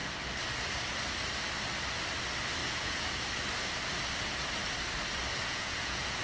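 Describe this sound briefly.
Heavy rain pouring steadily, an even, unbroken hiss.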